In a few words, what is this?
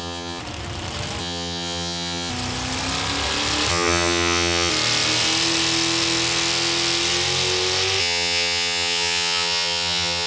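truck engine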